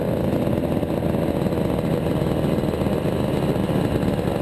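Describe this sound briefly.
Shifter kart's two-stroke racing engine running hard under load, its pitch rising and falling as it speeds up and slows through the corners.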